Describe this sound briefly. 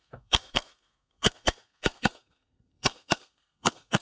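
Pistol fired rapidly outdoors.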